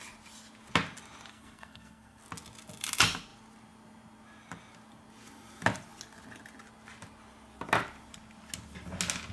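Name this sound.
phone repair tools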